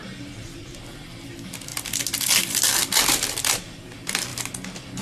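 Foil wrapper of a 2021 Bowman Chrome baseball card pack being torn open and crinkled by hand: a stretch of crackling begins about two seconds in and is loudest a little past three seconds, followed by a few lighter crinkles.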